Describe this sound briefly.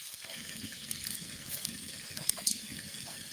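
Watery rustling of freshly cut bitter gourd pieces in a wet steel bowl.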